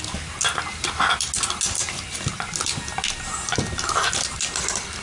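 A dog biting and pawing at a small plastic handheld fan: irregular clicks, taps and small rattles of teeth and paws on plastic, several a second.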